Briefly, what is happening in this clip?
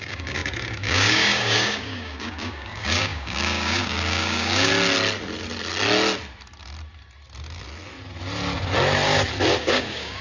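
Monster truck engines revving hard, the pitch climbing and dropping again and again as the trucks accelerate and let off, with a few short lulls.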